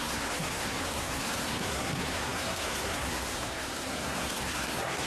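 Steady, even hiss of noise with small ticks in it, and faint distant shouts now and then.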